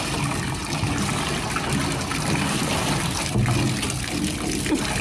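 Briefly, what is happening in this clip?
Hose water pouring steadily into a tank pool as a lion digs and paws at the water, splashing.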